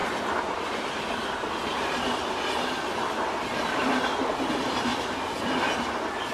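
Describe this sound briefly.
Indian Railways passenger coaches passing at speed close by.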